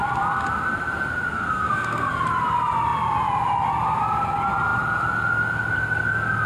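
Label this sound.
siren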